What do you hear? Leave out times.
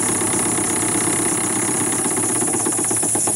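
Metal lathe running, its electric motor humming under a high steady whine, while a carbide tool takes an intermittent facing cut across a metal workpiece.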